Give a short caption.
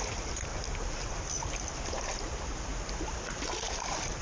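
Shallow creek water running steadily, with scattered light clicks and small splashes as a spinning reel is cranked to bring in a hooked rainbow trout.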